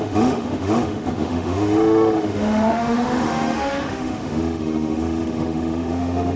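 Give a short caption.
BMW 3.0 CSL Group 2 race car's 3.2-litre straight-six running at a fast idle while warming up through its twin side exhausts.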